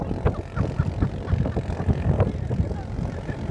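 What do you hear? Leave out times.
Snowmobile engine running steadily as it tows an inflatable boat loaded with skiers over the snow.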